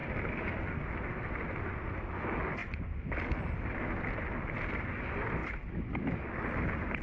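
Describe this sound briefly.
Riding noise of a Rocky Mountain Thunderbolt mountain bike on a dirt trail: tyres rolling and rumbling over the ground, with wind buffeting the camera microphone in a steady, dull roar.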